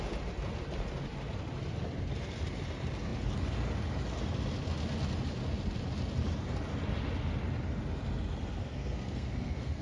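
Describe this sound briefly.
Heavy rain falling on a car, heard from inside the cabin as a steady, dense noise.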